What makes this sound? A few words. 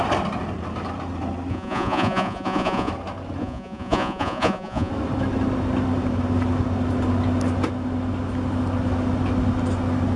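excavator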